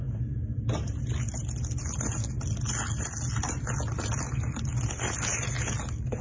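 Crinkling, crackling handling noise with many irregular sharp clicks, starting about a second in and dying away near the end.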